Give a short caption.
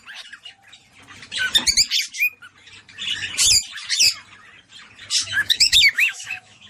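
Cockatiels chirping and whistling in short, quick phrases with brief pauses.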